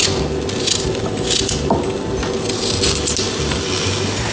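Knife cutting ginger with pieces dropping into a steel mixer jar: several short, separate clicks and taps over a faint steady hum.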